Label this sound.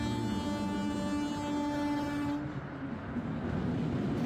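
train horn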